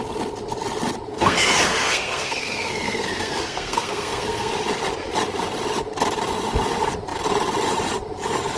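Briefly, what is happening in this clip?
Wood lathe running with a turning tool cutting a large spinning blank of tree-base wood: a steady motor hum under continuous scraping of the cut.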